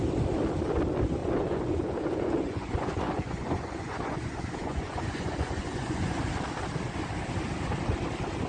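Wind buffeting the microphone over the rushing, churning water of a ship's wake at sea.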